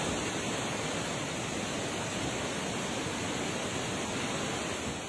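Floodwater of the Kosi River rushing through the open gates of the Kosi barrage: a steady, loud rush of turbulent water that eases slightly near the end.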